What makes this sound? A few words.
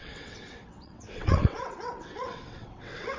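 dog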